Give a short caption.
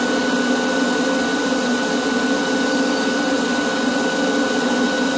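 Industrial drum-type canister vacuum running steadily with its hose drawing air, a constant rush of air under a steady high whine.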